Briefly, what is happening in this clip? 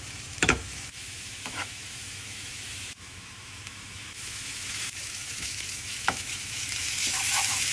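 Chopped onions sizzling in oil in a nonstick frying pan while a spatula stirs them, with sharp knocks of the spatula against the pan.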